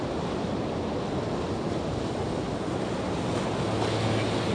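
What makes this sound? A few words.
sea waves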